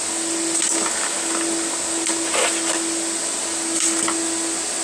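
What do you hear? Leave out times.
Kitten batting a ball around a plastic circular track cat toy: about half a dozen sharp clacks of paw and ball against the plastic.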